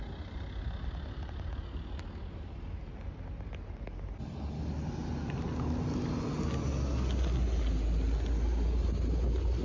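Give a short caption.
Outdoor road noise.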